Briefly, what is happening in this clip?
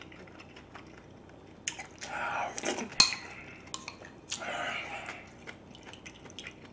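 A spoon clinking and scraping against a glazed ceramic bowl of seolleongtang, with repeated sharp clicks. Slurping and chewing of the soup and meat come in three longer bursts.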